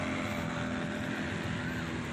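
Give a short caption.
Paramotor trike engine and propeller running at full power on takeoff. Its drone wavers in pitch and fades as it climbs away.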